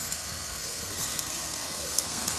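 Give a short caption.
Steak sizzling on a rotisserie spit over open gas-grill flames.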